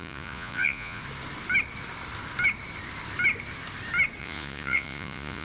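A bird giving a short, sharp call over and over at an even pace, seven times, a little under once a second.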